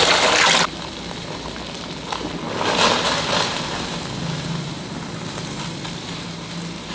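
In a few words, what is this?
water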